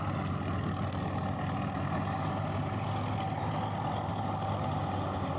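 Tractor-powered wheat thresher running steadily under load as wheat sheaves are fed in: a continuous loud drone of the tractor engine and the spinning threshing drum.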